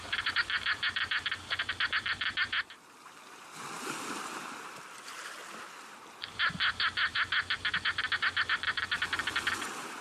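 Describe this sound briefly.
Hermit crab chirping.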